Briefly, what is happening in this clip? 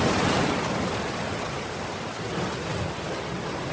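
Ocean surf: waves breaking and washing in over a seawall.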